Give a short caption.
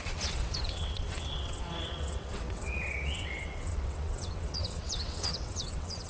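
Meadow ambience: insects chirping in a quick, steady rhythm.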